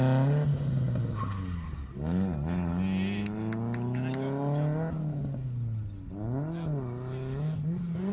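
Car engine driven hard round a gymkhana course, revving up and down. Its pitch climbs steadily for about three seconds, then drops sharply, followed by several quicker rises and falls as the driver accelerates, shifts and lifts between turns.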